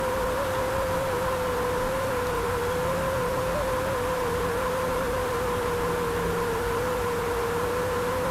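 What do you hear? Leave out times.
A faint, steady tone that wavers slightly in pitch, over a low hum and hiss.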